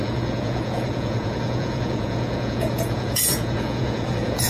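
A person drinking from a ceramic mug over a steady low room hum, with two short sounds of the sip and mug about three and a half and four and a half seconds in.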